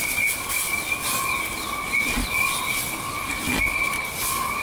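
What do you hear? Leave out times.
Outdoor bush ambience: a steady high drone held at two pitches, like insects calling, over a soft hiss, with a few faint knocks.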